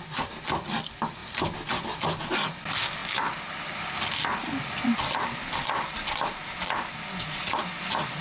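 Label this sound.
knife chopping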